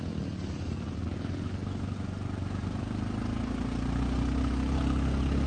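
ATV (quad bike) engine running, then rising in pitch and getting louder from about two-thirds in as it accelerates; the sound cuts off abruptly at the end.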